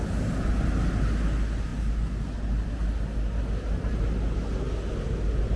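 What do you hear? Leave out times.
Strong wind buffeting the microphone in a heavy low rumble, over a steady rush of breaking surf that swells a few times.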